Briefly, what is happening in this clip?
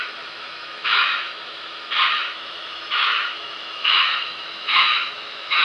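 Sound-decoder steam exhaust of an OO gauge model LNER A4 Pacific (No. 60007), played through its onboard speaker.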